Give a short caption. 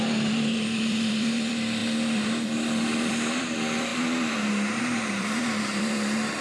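Turbocharged diesel pulling tractor at full throttle, dragging a weight-transfer sled.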